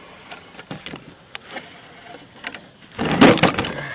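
Sewer inspection camera's push cable being fed into the line, with scattered light clicks and then a loud rough scraping rattle lasting under a second, about three seconds in.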